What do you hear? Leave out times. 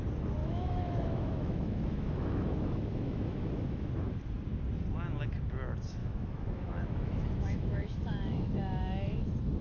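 Steady airflow buffeting the camera microphone during a tandem paraglider flight, loud and unbroken.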